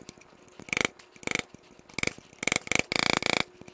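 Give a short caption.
Ratcheting wrench clicking in quick short bursts as it backs out the bedplate bolts of an N14 engine.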